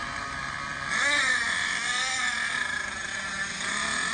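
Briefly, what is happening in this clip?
Thunder Tiger MTA-4 radio-controlled monster truck's .28-size two-stroke nitro glow engine running hard, its pitch climbing and dropping again and again as it accelerates and lets off the throttle.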